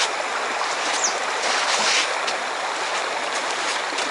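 Mountain river water rushing steadily, with a few brief sharp ticks and swishes on top.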